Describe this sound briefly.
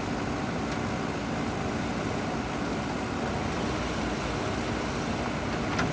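JCB backhoe loader's diesel engine running steadily, with a constant whine, while it digs with the backhoe.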